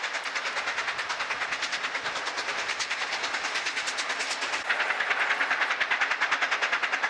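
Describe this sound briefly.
Steam locomotives working upgrade, their exhaust beating in a fast, steady rhythm.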